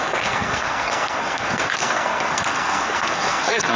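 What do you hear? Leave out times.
BMX bike rolling across a concrete skatepark: tyre noise on the concrete with scattered small clicks and knocks from the bike.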